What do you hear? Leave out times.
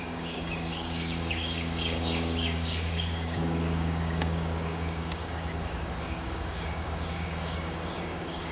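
Natural outdoor background of insects and birds: a steady high-pitched insect drone with evenly repeated chirps and series of short calls over a low hum.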